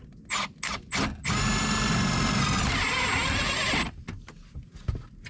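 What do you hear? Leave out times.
Power drill driving screws through sheet-metal roof flashing.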